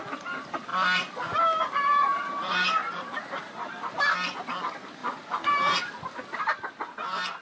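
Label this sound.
chicken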